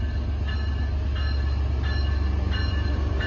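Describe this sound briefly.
MBTA MPI HSP46 diesel locomotive pulling into the station.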